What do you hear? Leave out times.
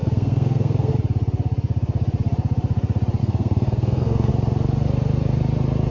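The buggy's swapped-in 440cc engine running under load as it drives along a dirt track, a steady low drone.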